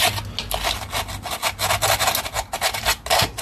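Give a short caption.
Sandpaper rubbed by hand in quick back-and-forth strokes over the manifold face of an Opel Commodore straight-six cylinder head, with a few brief pauses. It is scouring off old gasket residue so the new intake gasket can seal.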